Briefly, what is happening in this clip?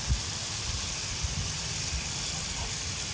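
JAKKS Pacific PowerTrains battery toy trains running on plastic track: a steady whir of small electric motors and rolling wheels.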